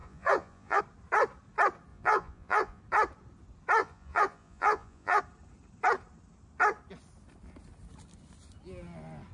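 Young sable German Shepherd barking at the handler in protection training: about fifteen sharp, even barks at roughly two a second. The barking stops about six and a half seconds in.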